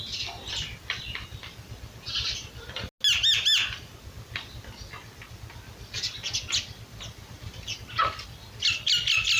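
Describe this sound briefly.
Hens calling in several bursts of quick, high repeated notes.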